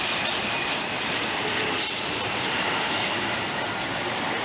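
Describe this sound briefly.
ES2G Lastochka electric train accelerating past close by, its traction motors giving a whine of several tones that climb steadily in pitch over wheel noise on the rails.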